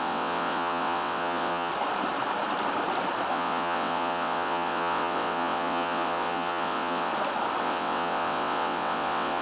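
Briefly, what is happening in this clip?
Small mountain stream splashing down a short cascade over rocks: a steady, even rushing of water.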